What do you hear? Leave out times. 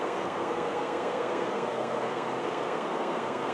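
Steady rushing noise of water and wind at the waterside, even throughout, with no distinct events.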